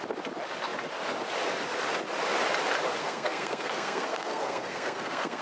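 Wind buffeting the microphone and water rushing along the hull of a sailing yacht running fast under sail. A steady rush that grows a little louder about one and a half seconds in.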